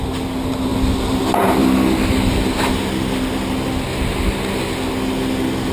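A single sharp knock about one and a half seconds in, as of a hard object striking or set down on a hard surface, over a steady low hum.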